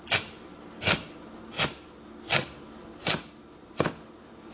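A large kitchen knife doing honekiri on a pike conger (hamo) fillet: it cuts the fine bones and flesh down to just short of the skin, with a sharp tap on the wooden cutting board at each stroke. There are seven strokes at an even pace, about one every three-quarters of a second.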